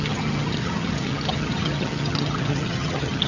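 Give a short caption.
Water pouring steadily into a pool from the solar water heater's return line, over a low steady hum.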